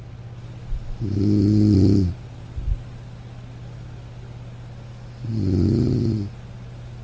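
A man snoring in deep sleep: two snores, each about a second long and about four seconds apart, over a steady low hum.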